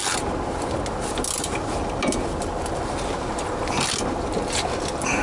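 A few separate metallic clicks and knocks from a wrench and parts as the brake caliper bracket bolts on a VAZ-2107 front brake are tightened, the sharpest about two and a half seconds in.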